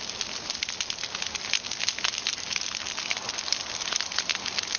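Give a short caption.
Altar fire crackling.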